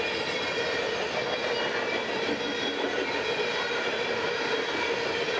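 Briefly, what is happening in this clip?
Coal train's hopper cars rolling past on steel wheels: a steady, even rolling noise with several steady ringing tones held over it.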